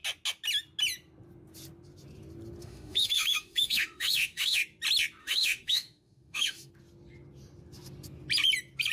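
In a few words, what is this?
myna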